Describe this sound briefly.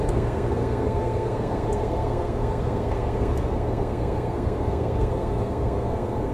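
Shinano Railway 115-series electric train giving off a steady mechanical hum: several even tones over a low rumble, with a few faint ticks.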